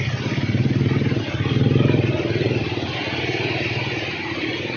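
Small motorcycle engine running as it rides through floodwater, louder about one to two seconds in, over a steady hiss of rain and water.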